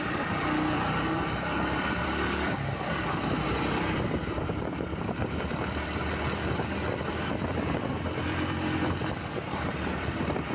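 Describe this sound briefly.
Motorcycle engine running at a steady cruise while being ridden along a paved road.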